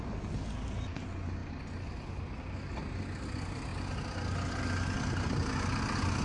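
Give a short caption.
Mercedes-Benz Citaro bus's diesel engine heard from inside the saloon.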